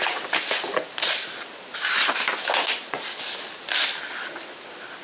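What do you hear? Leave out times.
Pages of a 320-page hardcover book being turned by hand: paper rustling and swishing in three quick bouts, with a few crisp slaps as the pages land.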